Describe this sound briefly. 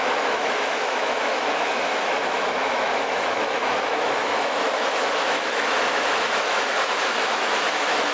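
EP07 electric locomotive hauling a train of passenger coaches approaching along the platform and running past.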